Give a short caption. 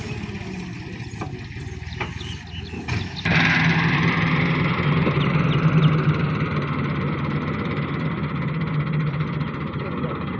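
Tractor engine running.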